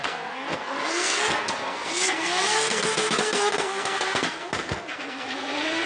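Drift car engine revving up and down, with many sharp exhaust pops and bangs and a rushing tire squeal as the car slides.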